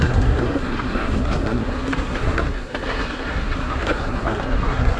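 Mountain bike being ridden down a rough dirt trail: tyre noise with a steady low rumble and frequent rattling clicks from the bike.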